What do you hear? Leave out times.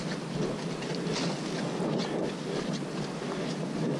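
Footsteps of hikers walking on a muddy, leaf-littered trail: irregular soft steps and scuffs over a steady background hiss.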